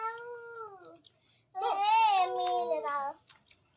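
A child's voice making two drawn-out, wordless high-pitched sounds. The first falls in pitch, and the second starts about two seconds in.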